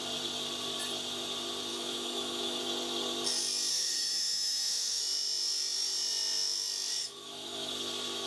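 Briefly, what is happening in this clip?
Bench grinder motor running steadily.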